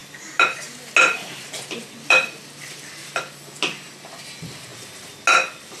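A metal spoon stirring a thick mixture in a glass bowl, clinking against the glass with a short ring about six times, roughly once a second, the last clink the loudest near the end. A faint low hum runs underneath.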